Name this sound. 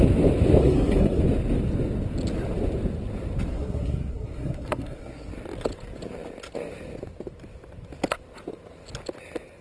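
skis on snow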